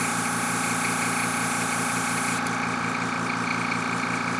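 A steady electric motor hum under a hiss of compressed air from a Gaahleri GHAD-39 airbrush. The high part of the hiss drops away about two and a half seconds in.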